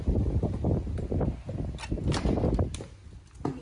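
Irregular footsteps and knocks on wooden porch deck boards and a door while someone walks through the doorway into the house, growing quieter near the end.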